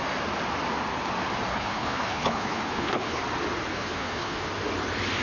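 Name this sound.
car door latch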